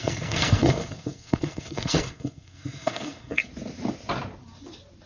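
Handling noises on a tabletop: one sharp knock about a second in, then scattered light clicks and rustles that die away.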